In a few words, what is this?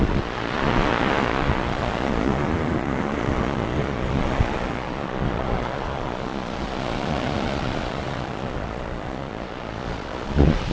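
sea waves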